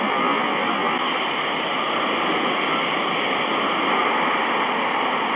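A steady rushing noise with no distinct events or rhythm.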